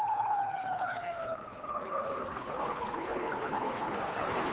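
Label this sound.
police siren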